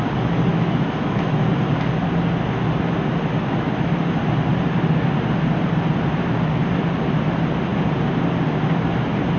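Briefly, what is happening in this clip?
KiHa 75 diesel railcar's engine idling steadily while the train stands at a station, a constant low hum with a broad rumble and no change in pitch.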